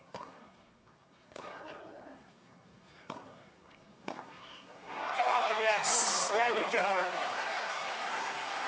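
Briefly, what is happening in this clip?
A tennis rally on clay.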